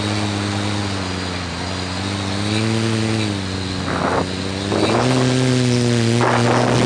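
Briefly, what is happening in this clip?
Camera drone's motors and propellers whirring, the pitch shifting up and down as it manoeuvres.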